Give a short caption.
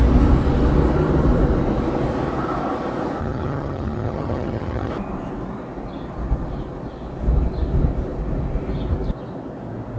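Passing road traffic.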